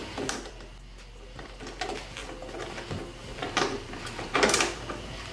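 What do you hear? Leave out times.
Hard plastic parts of a stackable shoe box knocking and clicking together as a white plastic panel is handled and pressed into the grooves of its frame.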